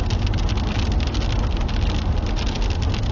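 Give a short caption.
Rain hitting the windshield and roof of a moving car, heard from inside the cabin as a steady spray of fine ticks over a constant low road rumble.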